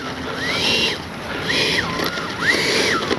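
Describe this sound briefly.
Freewing Mirage 2000 V2's 80 mm, 12-blade electric ducted fan being blipped while the jet taxis, giving a run of short whines that rise and fall in pitch.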